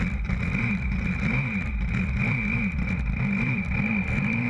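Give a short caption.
YCF 125cc four-stroke pit bike engine, heard from a camera mounted on the bike.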